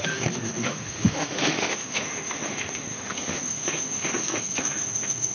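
Crickets chirping, a steady, finely pulsing high trill, with faint scattered footsteps and scuffs.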